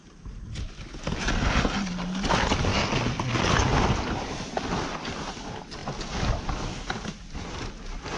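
Irregular rustling and crackling of dry leaf litter and twigs, with scattered sharp snaps, from walking and handling things on the forest floor.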